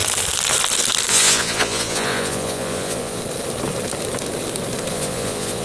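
An egg frying in a steel pan over a camping gas burner, sizzling and crackling, until the sizzle drops away a little under one and a half seconds in. A steady softer hiss, the burner running, is left.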